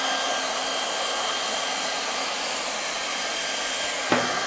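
Hand-held hot-air plastic welding gun blowing steadily as the stop end is welded into the gutter liner. Two brief louder sounds come near the end.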